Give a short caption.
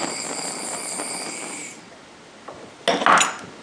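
Hand-held propane torch burning with a steady hiss as it heats the shrink tube on a battery-cable lug.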